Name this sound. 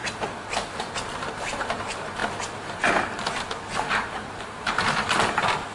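cardboard box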